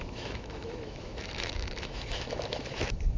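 Outdoor ambience with a low wind rumble on the microphone, faint indistinct voices early on, and brief rustling and clicking handling sounds in the second half.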